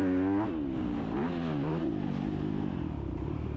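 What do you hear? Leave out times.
Yamaha YZF four-stroke single-cylinder motocross bike ridden hard on a dirt track. The engine rises and falls in pitch again and again as the throttle is opened and closed.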